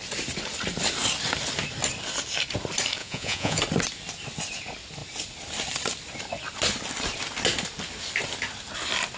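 Uneven footsteps on a rough path, roughly one a second, with a few sharper knocks about four seconds in and again near seven seconds.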